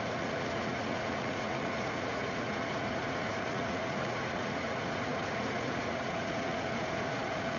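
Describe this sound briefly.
Metal lathe running at about 225 rpm under power feed while a pinch-type knurler rolls a straight knurl into a spinning aluminum bar: a loud, steady machine whine with a few held tones.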